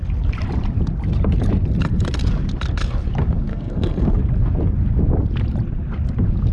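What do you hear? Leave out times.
Wind rumbling on the microphone out on a kayak.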